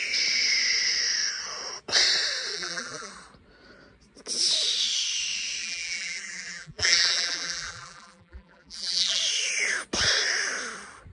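A man imitating a missile with his mouth: a breathy hissing whoosh with a whistle that falls in pitch, made over and over, about six times with short breaks.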